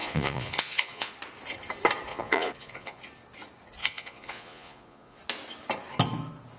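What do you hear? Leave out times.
Rusted exhaust pipe and resonator of a Chevrolet Niva being pried and knocked apart at a clamped joint with a metal tool: a rapid run of metallic clinks, knocks and scrapes with a brief ringing note.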